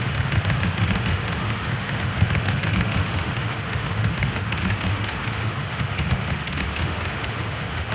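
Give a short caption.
HO-scale model tank cars and covered hoppers rolling along the track: a steady rolling rumble thick with fine clicking from the wheels over the rails and joints.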